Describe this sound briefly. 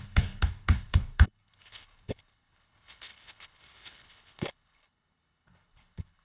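Cling film crinkling over a butterflied chicken breast on a wooden cutting board.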